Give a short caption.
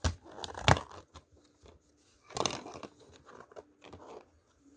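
A plastic DVD case being handled and opened and the disc pried off its hub.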